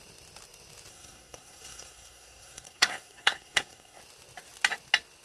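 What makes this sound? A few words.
frying pan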